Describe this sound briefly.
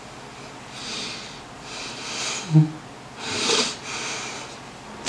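A person breathing audibly through the nose.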